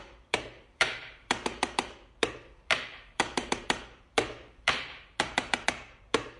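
Wall rocker light switch being flicked on and off again and again, about twenty sharp clicks at an uneven pace, some in quick runs of two or three, each trailing off briefly.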